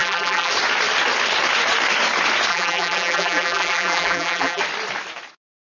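Live audience applauding, a dense steady clapping that fades and then cuts off abruptly near the end.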